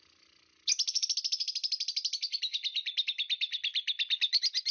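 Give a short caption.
Female lovebird calling.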